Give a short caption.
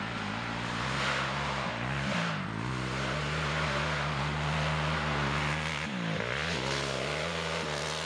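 ATV engines running and revving, their pitch rising and falling.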